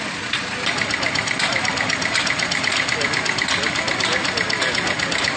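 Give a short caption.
An old engine running with a fast, even knocking beat.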